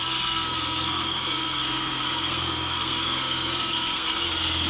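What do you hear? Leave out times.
Handheld power drill running with a 5/16-inch bit, drilling through sixteenth-inch-thick aluminum flat bar.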